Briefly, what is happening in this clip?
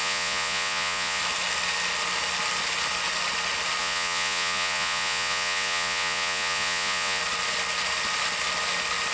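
Home-movie film projector running: a steady motor whir with a fast, even mechanical clatter from the film transport.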